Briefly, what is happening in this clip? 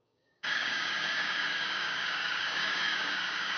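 Hamilton Beach food processor grinding almond pieces into almond butter. Two short plastic clicks as the lid is fitted.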